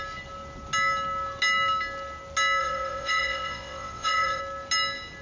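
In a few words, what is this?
thunderstorm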